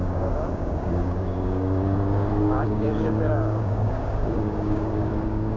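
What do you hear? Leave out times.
Kawasaki ZX-10R sport bike's inline-four engine running at a steady cruise, its low hum shifting in pitch a little now and then, under loud rushing wind noise.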